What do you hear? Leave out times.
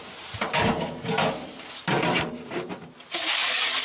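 Thin sheet-metal wood stove and stovepipe sections being handled and fitted together: repeated knocks, clatters and scraping rubs of light metal.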